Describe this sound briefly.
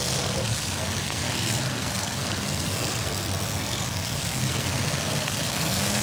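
Several eight-cylinder demolition derby cars running hard, their engines revving up and down in pitch, as they spin their wheels through mud.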